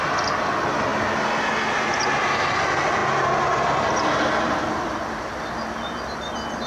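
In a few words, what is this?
vehicle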